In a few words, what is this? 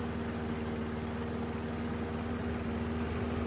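lawn mower engine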